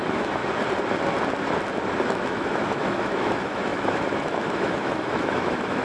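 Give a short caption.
Steady tyre and wind noise of a car driving at highway speed.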